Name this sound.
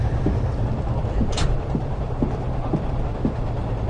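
train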